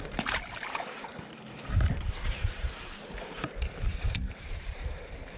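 A released largemouth bass splashes back into the water just after the start, followed by scattered knocks and a few sharp clicks from a fishing rod and reel being handled in a bass boat.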